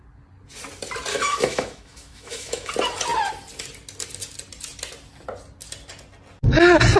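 Scuffling and clatter in two bursts as a tabby cat and a small dog play-fight on a wooden floor. Near the end a much louder sound cuts in suddenly: a quick series of short squeaks, each rising and falling in pitch.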